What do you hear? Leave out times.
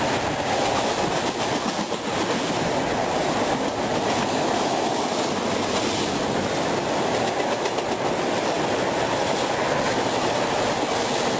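A string of railroad tank cars rolling past on steel rails: a steady wheel rumble with rapid clatter.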